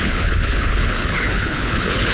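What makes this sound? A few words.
waves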